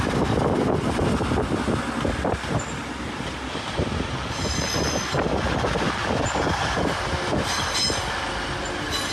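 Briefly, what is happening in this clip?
A train running on the track.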